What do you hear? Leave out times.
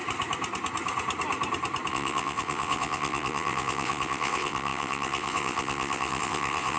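Small stationary engine of a drum concrete mixer running steadily while the drum turns.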